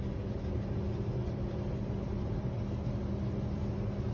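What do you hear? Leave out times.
Gleaner F2 combine running while harvesting corn, heard from inside the cab: a steady drone of engine and threshing machinery.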